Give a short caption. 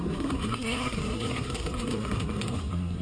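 Historic Mk1 Mini Cooper S's A-series four-cylinder engine at racing revs, heard from inside the cabin, the revs climbing and dropping back again and again through gear changes and lifts. Under it runs a steady rush of tyre and gravel noise from the loose stage surface.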